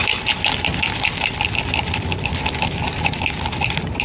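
A cat eating from a bowl right by the microphone: a steady run of sharp, clicking crunches, about six a second.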